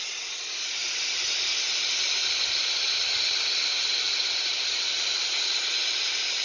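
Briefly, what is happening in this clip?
Pressurised nitrogen hissing steadily as it vents out of an air conditioner's refrigerant lines, the system being purged after a pressure test.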